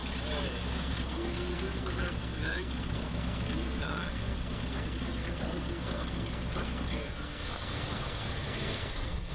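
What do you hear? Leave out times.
Classic car engines running: a steady low engine drone.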